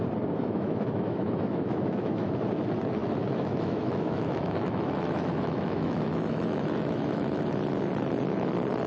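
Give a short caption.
Ariane 5 rocket lifting off: a loud, steady roar from its engines and solid boosters.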